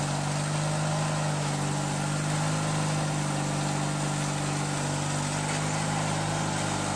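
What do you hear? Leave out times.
Craftsman LT1000 riding lawn tractor's V-twin engine running steadily at an even speed.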